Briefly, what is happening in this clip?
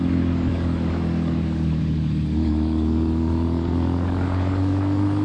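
Motorcycle engine heard from on board at track pace, its pitch rising and falling repeatedly as the rider accelerates and backs off, with a steady rush of wind.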